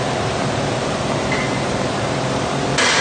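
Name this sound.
hammer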